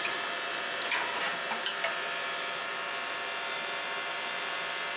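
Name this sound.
hand tools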